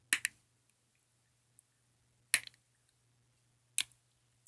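Three sharp snaps or cracks about a second and a half apart, the first one doubled, with a fainter click near the end.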